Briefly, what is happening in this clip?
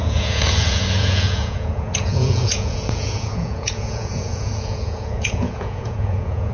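Hand pruners snipping sweet potato vines amid rustling of leaves and straw mulch, with a few sharp clicks standing out.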